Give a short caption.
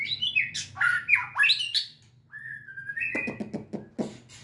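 White-rumped shama singing: bursts of rich, varied whistled phrases and rapid trills, broken by short pauses, with a few sharp clicks among the phrases.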